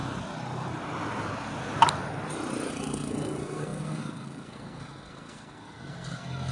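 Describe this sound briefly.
Road traffic: motor vehicles passing one after another, their engine noise swelling and fading in several waves.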